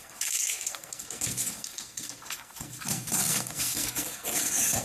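Cardboard shipping box handled and its packing tape slit with a box cutter: irregular scraping, rustling and tearing of tape and cardboard with sharp clicks, the busiest bursts about half a second in and again over the second half.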